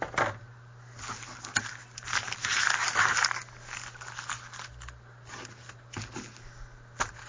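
Plastic wrapping crinkling and tearing as a box of baseball card packs is handled and opened, loudest around two and a half seconds in, with scattered light clicks. A steady low hum runs underneath.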